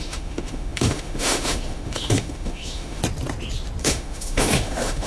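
Cardboard box being handled and pulled open by hand: about five sharp knocks and taps of cardboard, with short rustles of the box flaps and packing tape between them.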